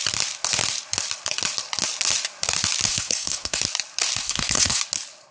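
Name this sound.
firework fountain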